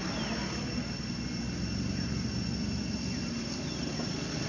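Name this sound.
vehicle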